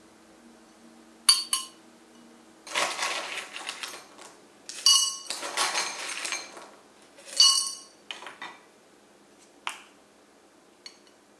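Rock sugar chunks spooned with a wooden spoon from a ceramic bowl and dropped into glass jars of lemon slices: sharp clinks with a brief glassy ring, and several rattling, clattering stretches as the crystals tumble against the glass.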